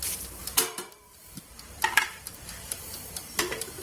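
Tongs stirring french fries in a Kyowa air fryer's non-stick basket: a few scattered clicks and scrapes of the tongs against the basket.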